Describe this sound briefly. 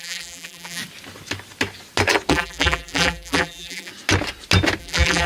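Hammer tapping a pry bar wedged under the lip of an old rear axle seal in a Dodge Ram 2500 wheel hub, in runs of sharp taps with short pauses. The bar is being worked around the hub to lift the seal out of its bore.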